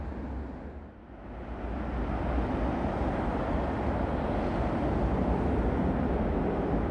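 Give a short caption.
Steady city road traffic: a continuous rush of cars passing on a multi-lane road.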